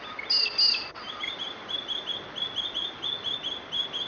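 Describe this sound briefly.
Birds chirping in fast runs of short, high notes.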